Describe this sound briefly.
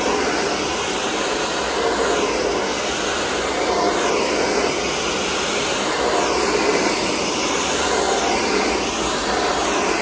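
Handheld hair dryer blowing steadily on freshly washed natural hair as it is combed through, its rush wavering as the dryer is moved about the head.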